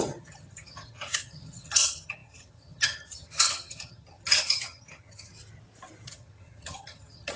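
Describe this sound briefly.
A metal spanner clinks and clicks irregularly against the casing nuts of a monoblock water pump as they are loosened.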